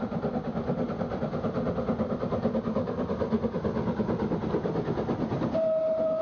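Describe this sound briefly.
Steam locomotive hauling a passenger train close past, its running noise loud and steady.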